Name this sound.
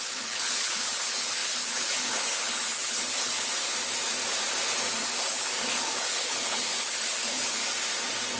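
steam locomotive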